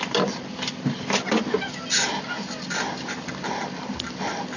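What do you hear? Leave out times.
Dry split dal grains scraping and rattling as a spatula stirs them around a nonstick frying pan while they dry-roast.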